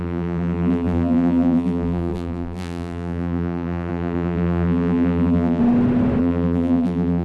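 Mitsubishi Fuso Aerostar city bus's diesel engine heard from inside the cabin, pulling away under load. The engine note climbs twice, dropping back in between as the manual gearbox is shifted up.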